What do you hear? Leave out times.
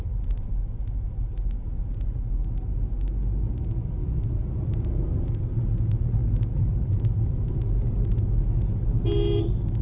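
Steady low rumble of a car's engine and tyres heard from inside the cabin while driving.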